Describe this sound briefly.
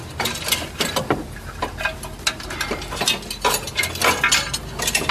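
Irregular metallic clicks, clinks and knocks of hand tools and metal fittings being worked on the injection pump of a 6.2 Detroit diesel engine while it is unbolted for removal.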